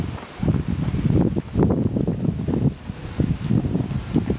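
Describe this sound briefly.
Road-race ambience: runners' footsteps on asphalt and faint voices.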